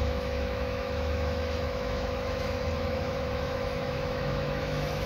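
Steady low background hum with a constant mid-pitched tone, and a brief low rumble at the start.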